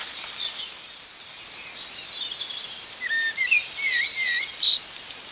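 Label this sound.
bird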